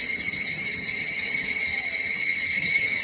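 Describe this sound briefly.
Steady, high-pitched insect chorus from the surrounding forest, an unbroken drone. Faint distant voices murmur underneath.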